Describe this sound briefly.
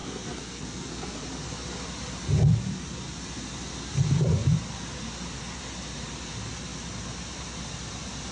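Steady outdoor background noise, like street traffic.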